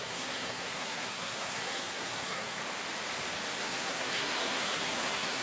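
Sea surf: waves breaking and washing in a steady rush of noise, which cuts off suddenly near the end.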